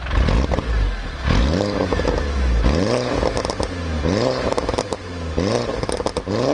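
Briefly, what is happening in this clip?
Tuned 300 hp Mini Cooper S R56's turbocharged four-cylinder engine and exhaust.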